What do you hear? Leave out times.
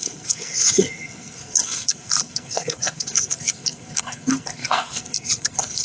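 Close-up eating sounds: wet chewing and lip smacks as rice is eaten by hand from a metal plate, with many short clicks.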